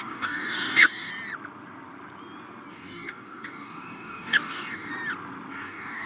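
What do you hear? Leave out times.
Downy peregrine falcon chicks begging while being fed, with many short, high, repeated calls and sharp squeaks coming in quick runs, over a steady low background hiss.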